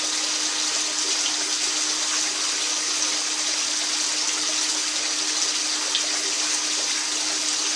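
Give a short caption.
Water from a Gold Cube gold concentrator pouring steadily off its trays into a plastic tub, over the steady hum of the small pump that recirculates the water.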